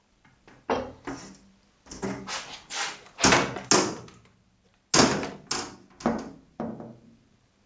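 A string of sharp knocks and thuds, about a dozen and irregularly spaced, loudest about three and four and a half seconds in, from handling a carbon fibre race-car roof panel balanced on a platform scale and the tripod-mounted camera in front of it.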